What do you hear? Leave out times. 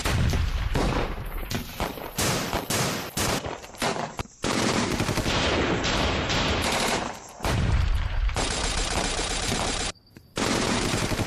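Handguns firing in long rapid volleys, shot after shot packed closely together, with brief breaks between the bursts.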